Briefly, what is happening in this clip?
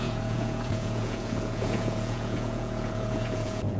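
Motorboat's outboard motor running steadily under way, heard from inside the boat's canopied cabin, with a hiss of wind and water over the engine hum.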